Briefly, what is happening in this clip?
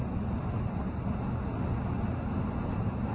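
Steady drone of a semi-truck's engine and tyres heard inside the cab at highway speed.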